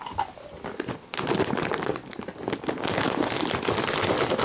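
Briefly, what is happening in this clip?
Foil-lined snack bag of Lotte Koala's March biscuits crinkling as it is handled.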